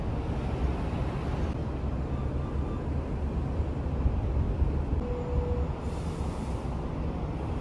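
Steady city road traffic: the rumble of double-decker buses, cars and trucks passing, with a short tone about four and a half seconds in and a brief hiss about a second later.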